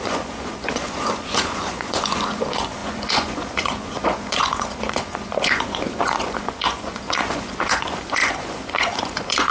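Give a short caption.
Biting into and chewing a crisp, cream-filled tiramisu pie: many sharp, irregular crunches of flaky pastry, with softer chewing in between.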